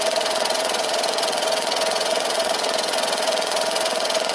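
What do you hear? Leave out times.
8mm film projector running: a steady mechanical whir with one constant tone through it.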